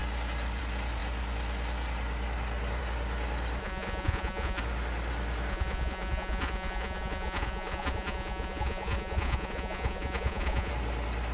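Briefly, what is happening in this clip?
Diesel engine of a Hitachi ZX470LCH excavator running steadily, heard close up at the open engine bay.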